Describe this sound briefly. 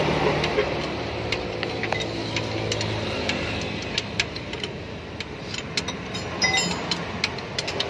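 Scattered light metallic clicks and ticks from hand work with tools on an open Hino 500 truck cylinder head, around the camshaft gear and rocker arms. Under them runs a steady hum of vehicle engine noise that swells and fades.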